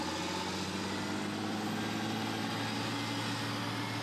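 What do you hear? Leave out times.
LiuGong motor grader's diesel engine running as the grader works past.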